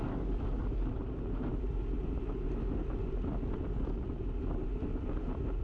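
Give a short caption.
Steady wind buffeting the microphone of a handlebar-mounted camera on a road bike ridden at speed, a loud low rumble with the bike's road noise underneath.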